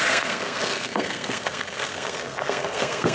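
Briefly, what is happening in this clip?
Plastic packaging crinkling and rustling as a new head gasket is unwrapped from its parts box, with a few light knocks and ticks of handling.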